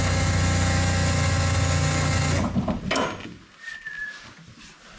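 A small electric motor in the race car whirs with a steady, even hum as the power is switched on. It cuts off suddenly after about two and a half seconds, and a sharp click follows.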